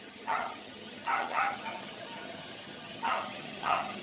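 A dog barking in short, separate barks, about five of them, two coming close together as a pair.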